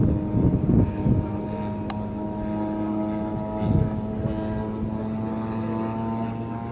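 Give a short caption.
Engine and propeller of a radio-controlled scale Cessna 182 model plane flying overhead, a steady droning tone.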